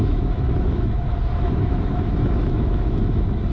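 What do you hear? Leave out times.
Steady wind rush and road noise from a bicycle ridden at racing speed, the wind buffeting the microphone.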